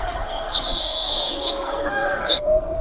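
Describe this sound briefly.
Woodland birdsong.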